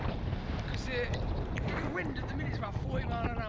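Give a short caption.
Strong wind buffeting the microphone: a heavy, steady low rumble.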